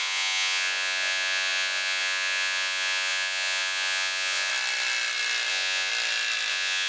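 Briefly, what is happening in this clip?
SDS Plus rotary hammer running against a concrete ceiling.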